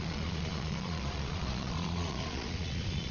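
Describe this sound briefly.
Road traffic passing on a wet street, a steady low rumble of engines and tyres.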